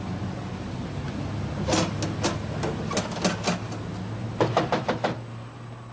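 Knuckles knocking on a front door: a few knocks, a short pause, more knocks, then a quicker run of about six knocks, over a steady low hum.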